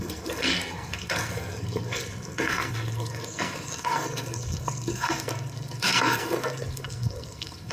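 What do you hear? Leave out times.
Kitchen work: pots, dishes and utensils knocking and clinking now and then.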